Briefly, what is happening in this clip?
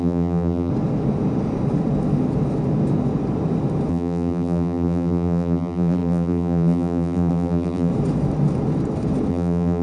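Steady low rumble inside the cabin of an Airbus A319 on the ground, its engines running at idle.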